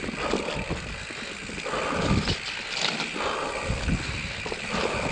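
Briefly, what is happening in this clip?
Mountain bike rolling over dirt forest singletrack.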